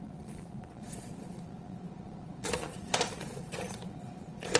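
Paper bag crinkling and rustling as a cat shifts about inside it, in a few short bursts from a little past the middle, the sharpest near the end.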